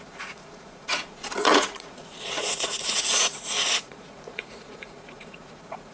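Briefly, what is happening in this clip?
Metal fork clicking and scraping in a plastic cake tray.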